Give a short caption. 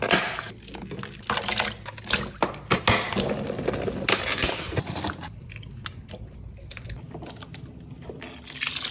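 Produce being set into clear plastic fridge bins and the bins pushed onto fridge shelves, giving many separate plastic knocks and thunks, with spells of running tap water between them.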